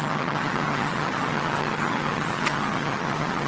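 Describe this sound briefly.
Steady outdoor background noise.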